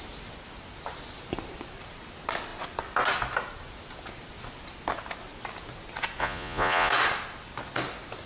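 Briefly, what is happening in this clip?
Tarot and oracle cards being gathered up and laid down on a table: soft slides, taps and light clicks of card stock at irregular intervals.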